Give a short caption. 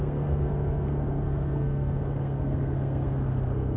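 Honda XRE 300 Rally's single-cylinder engine on the overrun, its note falling steadily as the bike slows, heard from the saddle with wind rush.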